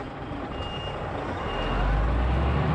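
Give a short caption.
DAF XF truck's diesel engine running at low revs.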